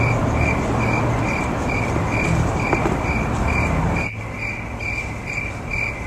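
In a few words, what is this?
cricket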